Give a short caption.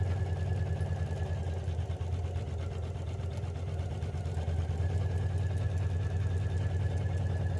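Usha 550E computerized embroidery machine stitching a design: rapid, even needle strokes over a steady low hum.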